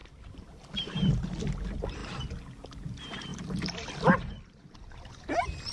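Canoe paddle strokes in the water, with a dog whining: a loud rising whine about two-thirds through and more short whimpers near the end.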